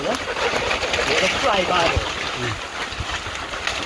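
Men's voices talking indistinctly over a rustling haze, with one sharp click just before the end.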